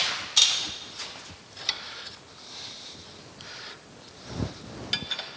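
Scattered light metal clinks and ticks of a hand wrench on the bolt of a metal planer's feed-works linkage, with a duller knock about four and a half seconds in and a quick cluster of clinks just after.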